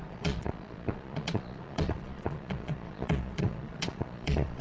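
Fingernail clicking and picking against car window glass, working at the edge of old tint film to lift a corner: irregular sharp clicks, about two to three a second.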